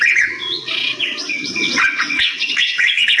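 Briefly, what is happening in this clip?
Several caged songbirds singing and chirping in quick, overlapping phrases, with many short sharp notes.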